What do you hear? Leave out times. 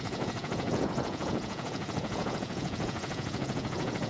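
Ka-27PS helicopter running on the ground before takeoff: its twin turboshaft engines give a steady high turbine whine over the rapid, even chop of the coaxial rotors.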